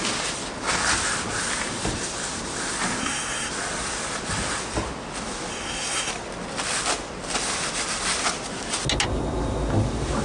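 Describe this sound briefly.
Kitchen towel being crumpled and rubbed, wiping a frying pan.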